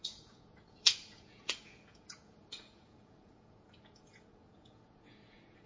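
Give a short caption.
Snow crab leg shells snapped and cracked apart by hand.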